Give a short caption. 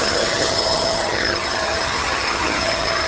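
Kenmore Lift-Up Anti-Tangle bagless upright vacuum running steadily on carpet with its brush roll engaged: an even rush of air with a steady motor whine.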